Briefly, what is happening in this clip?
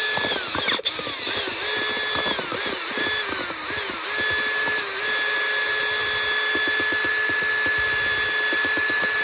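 Makita drill-driven mixer spinning its mixing shaft in a metal cup of ice cream milkshake: a steady motor whine that dips and recovers in pitch several times as the trigger is eased.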